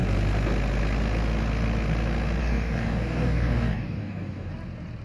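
Diesel tractor engine running hard and steady as it pulls a loaded trailer through soft soil, easing off about three and a half seconds in. A sharp click comes just at the start.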